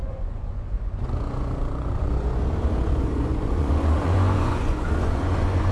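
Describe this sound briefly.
Yamaha Lander 250 motorcycle's single-cylinder engine running under way, with wind rushing past.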